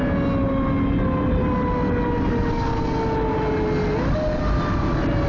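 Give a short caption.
Fire engine siren heard from aboard the moving vehicle.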